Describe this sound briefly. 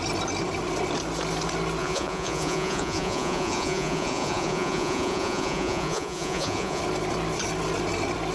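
NT18K mini excavator's diesel engine running steadily.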